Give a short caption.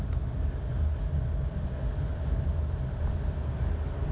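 Steady low rumble of wind and rolling road noise on a moving action camera's microphone.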